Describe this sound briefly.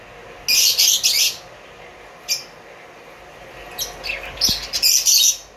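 Caged small parrots (lovebirds and budgerigars) chirping and chattering, high-pitched. Long runs of rapid chatter, with fast trilled bursts, are broken by short pauses and sharp single chirps.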